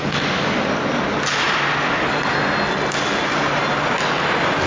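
Ice hockey play echoing in a large, mostly empty rink: several sharp clacks of sticks on the puck, and about a second and a half in a louder, longer scrape of skate blades on the ice that fades over half a second, over a low steady hum.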